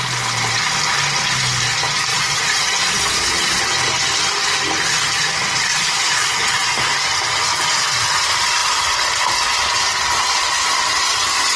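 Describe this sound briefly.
Tomato-paste sauce in oil with garlic sizzling steadily in a small saucepan while it is stirred with a spoon; the sauce is nearly done.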